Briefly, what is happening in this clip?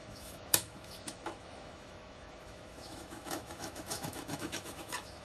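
A chef's knife slicing a raw chicken breast in half horizontally on a wooden cutting board.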